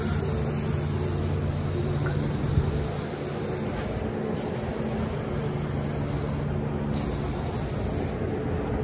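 Aerosol can of adhesion promoter hissing as it is sprayed over a bumper in long passes, broken by three short pauses, about four and a half, seven, and eight and a half seconds in.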